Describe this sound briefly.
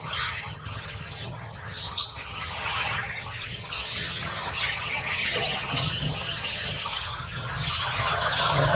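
Small birds chirping in many short, high calls that keep coming, at a low level.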